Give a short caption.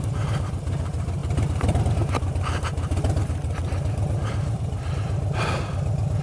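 Harley-Davidson Street Bob's air-cooled V-twin running at low revs as the bike crawls over a rough stony track, with rattles and clatter from the bumps.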